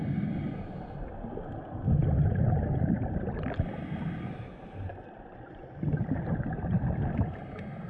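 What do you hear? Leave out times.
A scuba diver breathing through a regulator underwater.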